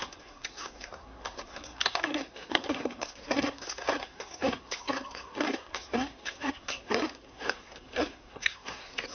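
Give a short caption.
Hard ice being bitten and chewed: a dense run of sharp cracking crunches that comes in bursts as the teeth break the slab into fragments.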